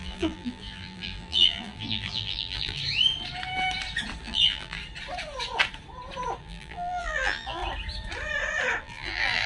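Several birds calling: a busy scatter of short chirps and quick downward-sliding whistles, over a faint steady hum.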